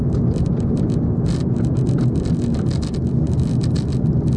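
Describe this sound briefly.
Steady engine and tyre noise of a car being driven, heard from inside the cabin, with a few short knocks from bumps in the road.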